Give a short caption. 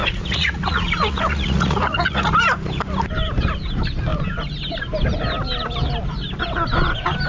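A flock of young chickens clucking and calling as they crowd in to feed, with many quick taps of pecking at the ground, over a steady low rumble.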